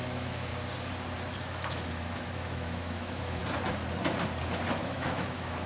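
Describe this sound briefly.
Hitachi Zaxis 670LCR excavator's six-cylinder Isuzu diesel engine running steadily under hydraulic load while it digs and loads.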